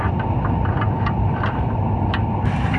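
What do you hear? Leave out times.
Underwater sound at a crab trap: a steady low rumble of vessel engine noise carried through the water, with a faint steady whine, and many scattered sharp clicks and ticks.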